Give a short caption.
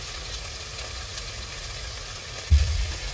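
Butter melting and sizzling with frying onions and garlic in a stockpot, a steady hiss.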